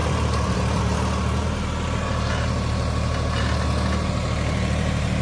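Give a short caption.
Sonalika DI 47 RX tractor's diesel engine running steadily under load while driving a Shaktiman rotavator that churns stubble soil.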